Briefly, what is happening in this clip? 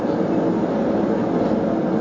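Steady roar of a propane forge burner, with a few sharp metal clicks as hot steel is worked.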